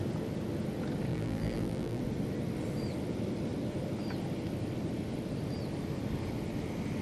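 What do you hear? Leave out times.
Steady low rumbling outdoor noise.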